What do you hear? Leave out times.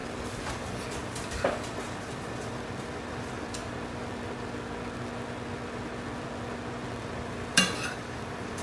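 Metal serving spoon clinking against a frying pan and stainless steel bowls while food is dished out.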